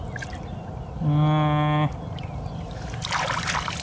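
Hands splashing in shallow muddy water as a fish is grabbed and lifted out, a burst of splashes starting about three seconds in. Earlier, about a second in, a steady held tone sounds for just under a second.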